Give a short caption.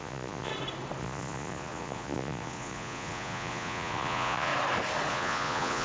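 Road noise of a taxi heard from its back seat while moving.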